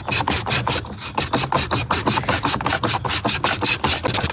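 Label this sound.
sandpaper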